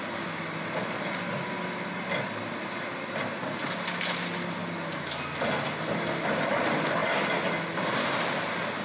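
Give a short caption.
Hydraulic excavator running steadily as it tears down brick walls.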